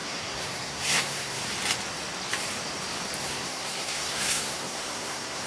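A steady, high insect drone, with four brief rustles of dry leaves and brush underfoot as a person walks away through the undergrowth, the loudest about half a second in.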